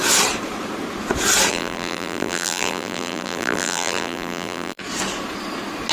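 Kitchen knife slicing through a peeled raw potato on a wooden cutting board: four soft slicing strokes about a second apart, then two sharp knocks on the board, the louder one about six seconds in.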